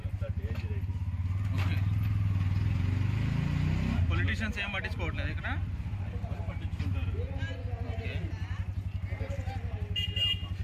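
Auto-rickshaw engine running under way with a rapid low putter, its pitch rising about two and a half to three and a half seconds in as it speeds up.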